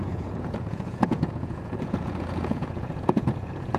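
Alpine slide sled running down the concrete track: a steady low rumble with wind on the microphone, broken by a few sharp knocks as the sled jolts along, twice about a second in and again near the end.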